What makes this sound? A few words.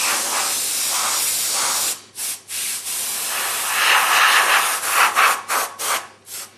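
airbrush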